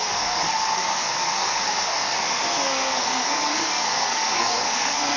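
Hand-held hair dryer blowing steadily, used to dry paint on a craft panel.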